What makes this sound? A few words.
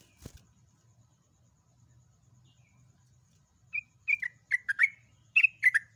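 bulbul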